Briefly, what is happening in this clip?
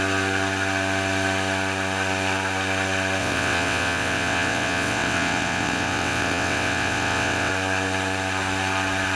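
Airboat engine and air propeller running at a steady cruising speed, one loud, even drone that holds the same pitch throughout.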